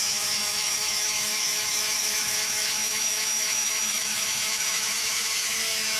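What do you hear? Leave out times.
Die grinder spinning a cartridge sanding roll inside the aluminium exhaust port of an LS cylinder head, erasing earlier grinding scratches. It runs steadily with a high whine, its pitch wandering slightly up and down throughout.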